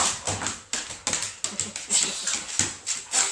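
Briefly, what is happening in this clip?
Two dogs play-wrestling on a hardwood floor: a busy, irregular scuffle of paws and claws scrabbling on the wood, mixed with dog vocal noises and short whimpers. It is rough but friendly play.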